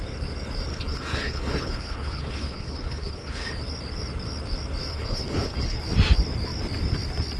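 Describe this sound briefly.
Crickets chirping in a steady, fast-pulsing trill, faint, with a few soft knocks from movement.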